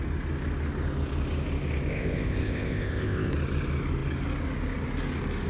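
Diesel truck engine idling with a steady low drone, with a few crunching footsteps on snow about four to five seconds in.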